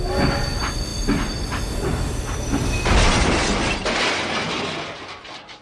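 Train sound: a low rumble with irregular clattering, then a loud hiss from about three seconds in that slowly fades away.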